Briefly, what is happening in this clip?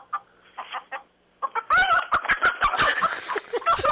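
A rooster clucking in short, quieter calls.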